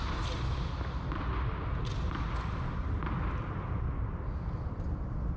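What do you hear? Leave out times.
Tennis ball struck by rackets and bouncing on the court during a rally.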